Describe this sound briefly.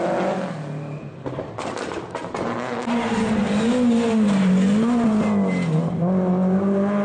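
Rally cars at full throttle on a special stage, engines revving up and dropping back over and over through gear changes. The sound comes in passes, one car after another.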